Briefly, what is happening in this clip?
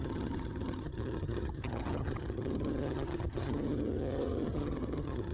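Dirt bike engine running while riding a muddy trail, heard from on the bike, steady with the revs rising and falling several times.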